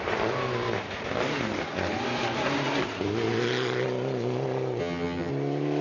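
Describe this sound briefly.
Rally car engines at full throttle on a gravel stage, revving hard, the note climbing through the gears and dropping at each shift, over a hiss of tyres on gravel.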